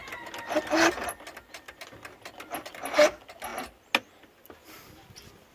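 Rapid, irregular mechanical clicking and rattling, typical of the V4 Johnson outboard's electric starter being tried on a weak battery without the engine catching. A sharp single click comes about three and a half seconds in, then it goes quiet.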